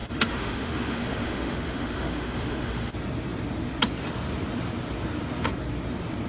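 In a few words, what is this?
soda fountain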